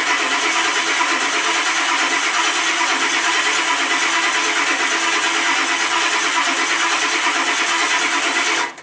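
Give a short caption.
A 1991 Ford F-250's 7.3-litre IDI diesel being cranked by its starter on a cold start after a week unused. It turns over steadily without catching.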